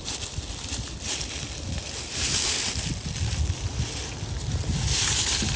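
Outdoor ambience: a low, uneven rumble of wind on the microphone, with two short rushes of hiss, about two and four and a half seconds in.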